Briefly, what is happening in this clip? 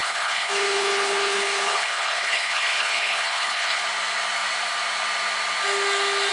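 A Lee Hyun joinery machine's high-speed router spindle runs with a steady high whine as its straight bit cuts a row of slots into a solid-wood rail.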